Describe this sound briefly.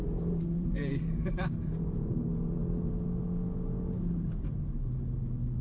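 Renault Mégane RS 280's turbocharged four-cylinder engine heard from inside the cabin at road speed, with a steady drone over constant road rumble.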